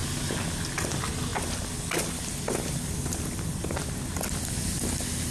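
Footsteps on pavement, a sharp step every half second to a second, over a steady low rumble.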